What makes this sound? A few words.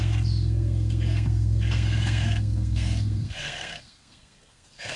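water pump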